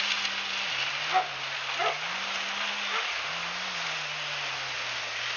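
Crane-fed wood chipper running while chipping brush, a steady grinding noise over an engine note that dips and recovers several times as branches are fed into it. Two short sharp sounds, half a second apart, stand out about a second in.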